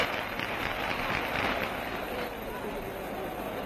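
Crowd noise from a bullring audience: a steady hubbub with scattered clapping on an old newsreel soundtrack.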